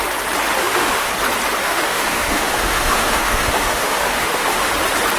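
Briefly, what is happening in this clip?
Steady rush of running river water, with a few soft low rumbles beneath it.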